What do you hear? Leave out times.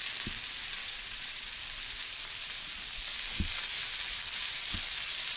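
Swordfish steaks frying in a hot pan of garlic-infused olive oil: a steady sizzle with fine crackling and a few low knocks.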